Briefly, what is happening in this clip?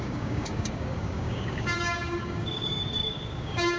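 Vehicle horns honking over steady road-traffic noise.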